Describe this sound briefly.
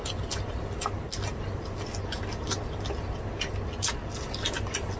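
Close-miked mukbang eating: two people chewing and smacking their lips on grilled pork belly and roast chicken eaten by hand, heard as scattered wet clicks and smacks at an irregular pace over a low steady hum.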